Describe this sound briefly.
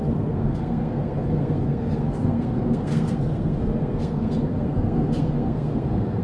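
Jet airliner cabin noise at cruise, heard beside the wing-mounted turbofan engine: a steady, even rumble and rush of engine and airflow, deep in pitch with a faint underlying hum. A few faint small ticks are scattered through it.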